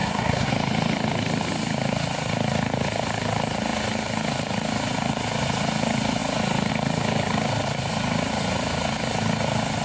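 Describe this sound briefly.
Airbus H135 trauma helicopter (Lifeliner 2) running on the ground with rotors turning: a loud, steady twin-turbine and rotor noise.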